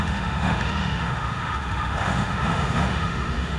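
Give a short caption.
Motorcycles running at riding pace in a large group, among them a 2015 Triumph Bonneville T100, with a steady low rumble.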